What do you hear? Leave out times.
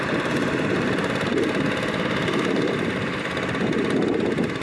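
Single-cylinder diesel engine of a Kubota two-wheel walking tractor, chugging steadily under load as it pulls a loaded trailer through mud.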